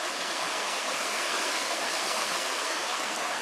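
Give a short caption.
Steady, even hiss of background noise, with no bird calls or other distinct sounds standing out.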